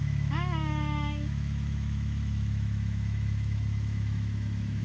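Car engine idling: a steady low hum. A brief voice sound rises and falls about half a second in.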